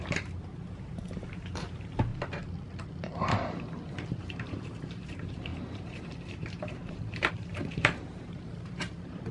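Small Phillips screwdriver turning out the bottom-cover screws of a Dell Latitude E6520 laptop: faint scattered ticks and clicks of the bit in the screw heads, with light handling scrapes of the case and two sharper clicks in quick succession late on.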